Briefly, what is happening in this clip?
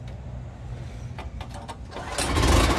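A few clicks and knocks.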